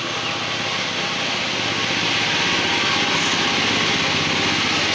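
A small engine running close by, a steady fast-pulsing drone that grows louder over the first three seconds and then holds.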